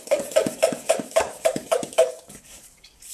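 A quick, even run of about ten short clacks, about four a second. Then, about three seconds in, an aerosol can of brake cleaner starts spraying with a steady hiss, washing down a diesel fuel filter housing.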